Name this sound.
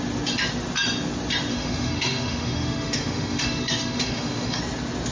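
cooking utensil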